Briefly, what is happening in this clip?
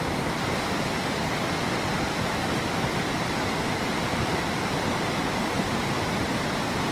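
A fast river in spate, heavy with silt, rushing past in a loud, steady wash of water noise.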